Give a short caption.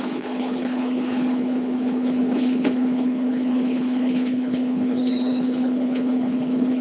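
Baba Tools Bubble Remover V3, a pressure chamber that clears air bubbles from a freshly laminated phone screen glass, running with a steady hum and a few faint clicks.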